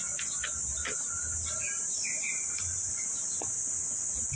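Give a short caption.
A steady high-pitched insect drone, with a few short bird chirps and faint clicks.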